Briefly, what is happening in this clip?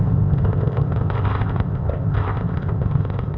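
Semi truck's diesel engine running with a steady low rumble, heard from inside the cab as the truck rolls slowly through a turn.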